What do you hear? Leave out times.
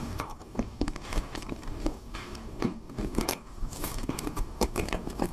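Close-miked crunching and chewing of a hard, fish-shaped candy lollipop, with many sharp crunches in quick succession as it is bitten and chewed.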